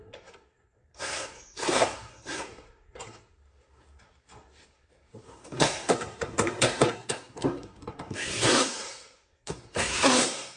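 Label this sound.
power drill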